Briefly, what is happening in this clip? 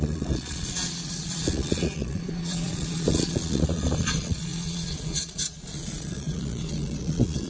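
Makita XGT 40Vx2 UR012G cordless brush cutter running under load, its spinning line head giving a steady hum. Irregular swishes come and go as the line slashes through grass.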